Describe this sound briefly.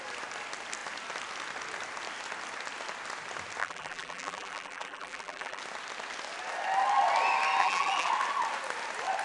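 Audience applauding steadily.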